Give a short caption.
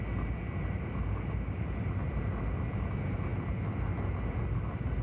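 Steady cabin noise inside a Taiwan High Speed Rail 700T train running at speed between stations: a constant low rumble and rush of wheels, rails and air. A faint high-pitched whine rides on top.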